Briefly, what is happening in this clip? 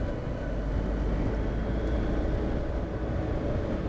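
BMW GS Adventure motorcycle running at road speed, with heavy wind rush on the microphone.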